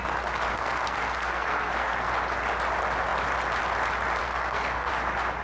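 Audience applause, many people clapping together. It starts a moment in and holds steady.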